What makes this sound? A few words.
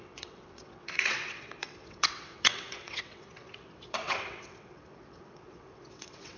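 slime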